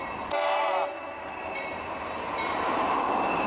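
Union Pacific freight locomotives approaching out of a tunnel, their rumble building steadily over the last few seconds. A brief two-way radio burst with a squelch click comes about half a second in.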